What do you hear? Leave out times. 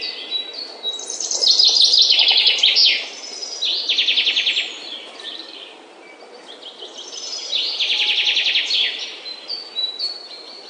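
Songbird singing.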